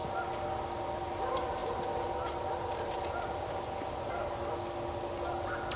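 Distant geese honking in short, scattered calls over a steady background hum of several even tones, with brief high chirps now and then.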